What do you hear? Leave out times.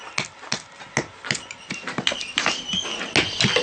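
Small hand axe chopping a wooden spoon blank held on a wooden block, shaping the spoon.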